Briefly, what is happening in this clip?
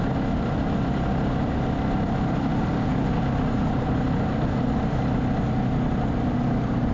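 Motorbike engine running at a steady cruise, with rushing wind and road noise.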